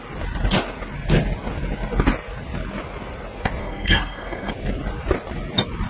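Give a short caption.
Scattered small clicks and taps from hands handling two cylindrical battery cells joined by a spot-welded metal strip as the strip is bent and pulled at the welds. About nine sharp clicks.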